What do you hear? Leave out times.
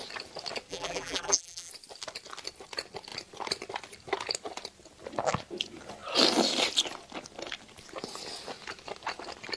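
Mouth eating sounds of a man biting and chewing whole braised octopus: continuous wet crackly chewing.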